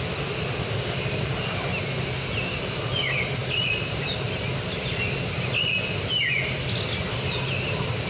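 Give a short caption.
Songbirds calling.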